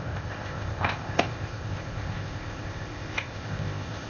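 Mutton pieces sizzling in a wok as their cooking liquid reduces, with a wooden spatula stirring and clicking against the pan three times, about a second in, just after, and once more near the end.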